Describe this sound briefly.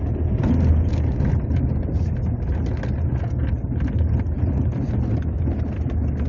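Small pickup truck driving on a dirt road, heard from inside the cab: a steady low engine and tyre rumble with frequent small rattles and knocks from the rough surface.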